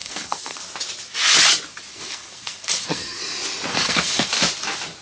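Rummaging through papers and small objects: a brief rustle about one and a half seconds in, then a scatter of soft clicks and knocks.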